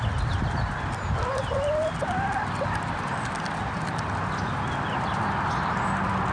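Hens clucking softly while feeding, with a few short rising trill-like calls about a second in, and faint light taps of beaks pecking at scattered grain.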